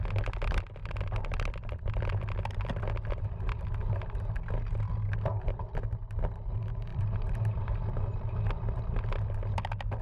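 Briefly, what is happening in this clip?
Steady wind rush on the microphone and the rattling and crunching of a cyclocross bike ridden over rough ground.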